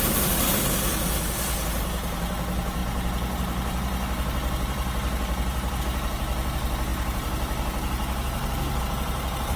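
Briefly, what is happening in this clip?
Norwood LumberMate Pro MX34 bandsaw sawmill running.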